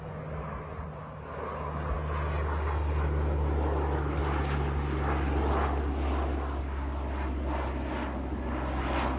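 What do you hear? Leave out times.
Lockheed C-130 Hercules passing low with its four turboprop engines running: a deep, steady propeller drone with a rough crackling edge.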